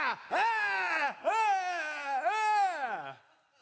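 A man's voice imitating a sound heard in the night: about four long, high-pitched wails or groans, each falling in pitch, dying away shortly before the end.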